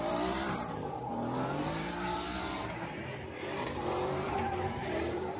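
Pickup trucks doing burnouts: engine revving up and down at high rpm, rising and falling several times, while the spinning rear tyres squeal and hiss on the pavement.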